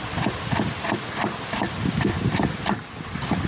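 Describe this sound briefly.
Broad-bladed kitchen knife chopping onion on a wooden cutting board.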